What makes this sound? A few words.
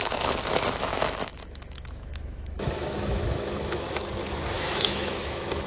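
plastic crushing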